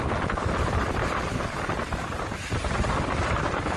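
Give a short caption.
Wind rushing over the microphone of a boat under way, mixed with the noise of the motor and water running past the hull.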